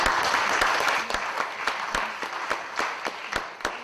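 Audience applauding, loudest at first and then thinning out into scattered single claps that fade away.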